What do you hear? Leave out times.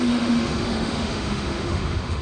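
Rubber-tyred MP89CA metro train braking to a stop, with a rumble and a whine from its traction drive that falls slowly in pitch as it slows.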